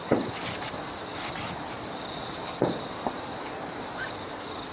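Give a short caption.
Distant fireworks shells bursting.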